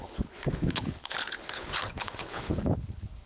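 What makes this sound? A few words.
rifle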